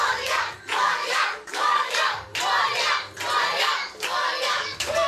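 A group of adults and children chanting loudly together in a devotional chant to Ganesh, clapping their hands in a steady rhythm.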